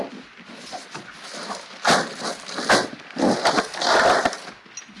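Hard plastic snow-chain case being opened by hand: a few sharp clicks and knocks, then scraping and rustling as the lid comes open and the contents are handled.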